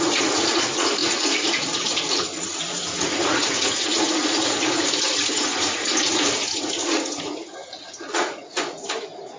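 Tap water running steadily over hands and a small plastic canister-filter cap as it is rubbed clean in a stainless steel sink. The water stops about three-quarters of the way through, followed by two short knocks.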